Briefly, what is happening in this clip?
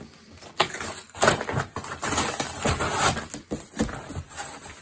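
Cardboard shipping box being opened by hand: crackling, scraping and rustling of the cardboard flaps and packing tape.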